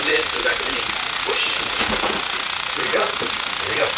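A short laugh, then faint, indistinct talk over a steady hiss.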